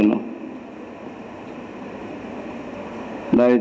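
A man's amplified speech breaks off just after the start, leaving about three seconds of steady room noise with no clear pitch before the speech resumes near the end.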